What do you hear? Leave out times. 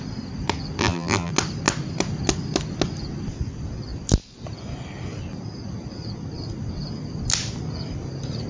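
Crickets chirping steadily.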